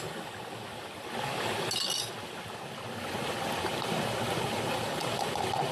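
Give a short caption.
A stream runs steadily under repeated knocks and clinks of a pestle pounding in a stone mortar, with a few sharper clacks standing out.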